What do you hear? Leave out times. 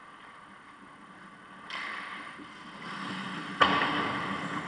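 Hockey skates carving and scraping on the ice as players skate around the net.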